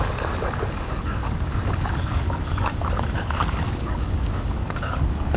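A dog paddling through creek water and scrambling out onto the bank: faint small splashes and rustles, more frequent in the second half, over a steady low background rumble.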